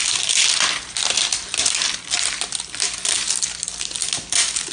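Clear plastic packaging crinkling and crackling as it is handled and pulled free of a perfume tin, in irregular crackles that are thickest at first and thin out, with one sharp click near the end.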